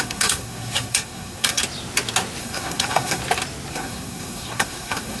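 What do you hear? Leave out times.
Ratcheting 10 mm socket wrench tightening the mounting bolts of a car DVD player unit in its metal bracket: a long series of irregular sharp clicks and metallic ticks.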